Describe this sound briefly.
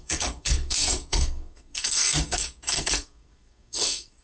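1940 Royal Signet manual typewriter being typed on.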